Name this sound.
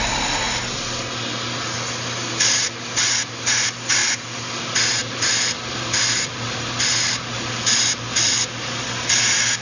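media blaster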